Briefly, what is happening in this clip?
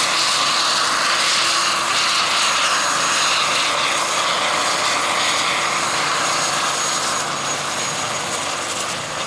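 Jakadofsky Pro X kerosene turbine and rotor of a giant scale-model SA-315B Lama helicopter running at flight power as it lifts off into a low hover.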